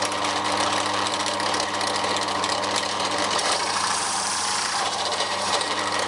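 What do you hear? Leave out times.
Bench drill press running with a steady motor hum as its large flat-bottomed bit bores a shallow recess into a wooden plate, not going all the way through.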